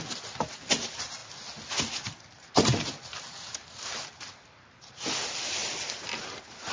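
Irregular sharp snaps and knocks of twigs being cut from a thin wooden pole with a curved pruning saw, over the rustle of dry leaf litter. The loudest snap comes about two and a half seconds in, and a longer stretch of leaf rustling follows near the end.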